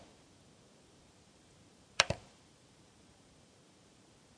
A mechanical push button of my preamp that i like, made of plastic. More in the pack.
Recorded in mono with h5+sgh6.
press, real, short, switch